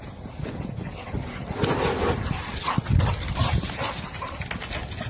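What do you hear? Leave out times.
American Bully dogs at play: a patter and scuffle of paws on the ground with short dog noises.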